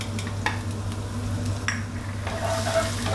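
Minced garlic sizzling steadily in hot rendered pork lard in a nonstick pan, with a wooden spatula stirring it.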